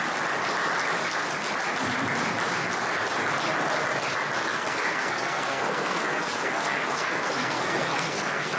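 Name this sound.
applause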